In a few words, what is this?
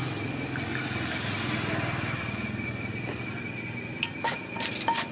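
mortar and pestle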